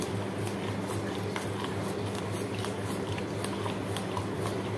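Labrador licking yogurt out of a small plastic cup: faint, irregular wet licking clicks over a low steady hum.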